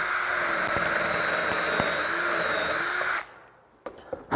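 Power drill running steadily with a countersink bit, boring a screw hole into the wooden jaw of a cam clamp. It stops abruptly about three and a half seconds in, and a few short clicks follow.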